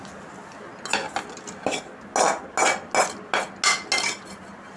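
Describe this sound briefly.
A spoon clinking and scraping against a stainless-steel bowl and mixer-grinder jar as sautéed small onions and garlic are pushed into the jar.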